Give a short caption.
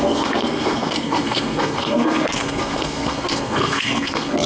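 Close-up chewing of crispy fried chicken and rice: crunching and wet mouth smacking, a dense run of crackles and clicks.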